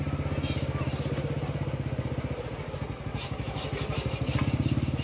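Small motorcycle engine running steadily with a fast, even beat, with a few light clicks above it.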